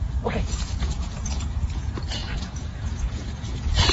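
Low, steady rumble of wind on the microphone, with a man calling "okay" about half a second in.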